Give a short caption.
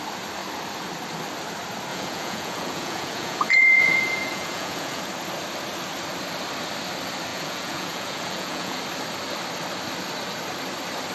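Small waterfall and rocky stream, water rushing steadily over the rocks.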